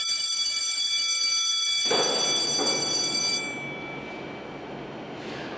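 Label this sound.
alarm bell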